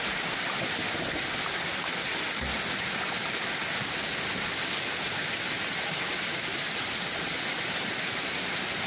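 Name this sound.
water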